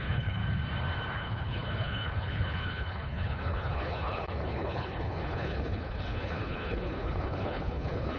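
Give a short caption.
Boeing 757 jet airliner on final approach.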